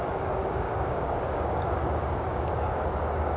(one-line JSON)
{"title": "Fano PU, Italia - tardo pomeriggio", "date": "2013-02-28 19:00:00", "description": "ho parcheggiato a lato della strada. ho messo il registratore settato su surround appoggiato sul tetto della macchina", "latitude": "43.84", "longitude": "12.99", "altitude": "63", "timezone": "Europe/Rome"}